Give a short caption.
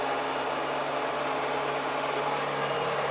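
Kubota tractor's diesel engine, about 75 hp, running steadily under load while tilling with a rotary tiller, heard from inside the cab.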